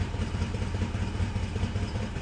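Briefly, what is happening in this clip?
1985 Ford Mustang GT's 5.0-litre V8 idling steadily through its stock exhaust with a slow rumble, still warming up after a cold start following two months standing unused.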